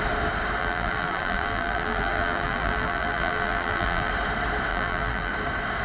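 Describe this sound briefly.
Suzuki V-Strom 1050XT's V-twin engine running at road speed, under steady wind noise.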